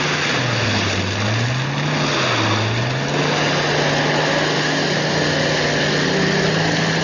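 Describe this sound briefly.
Diesel engine of a tracked Galotrax 800 forestry machine running hard as it pushes its grapple through trees.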